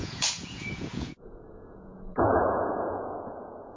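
Katana cutting at a hanging coconut: a sharp crack about half a second in, then a sudden hit about two and a half seconds in followed by a rush of sound that fades away.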